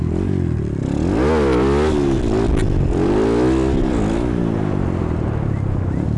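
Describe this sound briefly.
Tuned Kawasaki KLX150 supermoto's single-cylinder four-stroke engine being ridden hard, its pitch rising and falling with the throttle.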